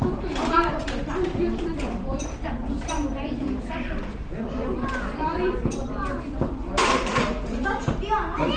sounds in a narrow Dalmatian street - everyday life
childrens' voices, sounds coming from an open window
Croatia, 28 August